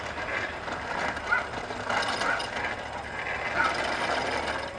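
Rail bike rolling along steel railway rails: a steady mechanical rattle and clicking from the bicycle and its outrigger roller on the track, with two sharper clicks, about one and a half seconds in and near the end.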